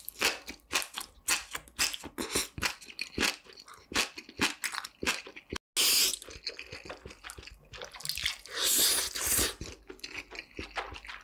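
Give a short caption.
Close-miked eating of black bean sauce noodles and green onion kimchi: wet chewing and crunching with many sharp mouth clicks.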